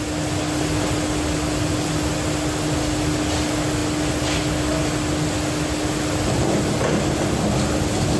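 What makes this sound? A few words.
metal parts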